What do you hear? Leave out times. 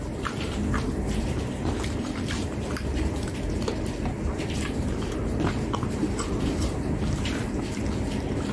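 Close-miked wet chewing and lip smacking, full of small irregular clicks, with a metal spoon now and then scraping food from a bowl.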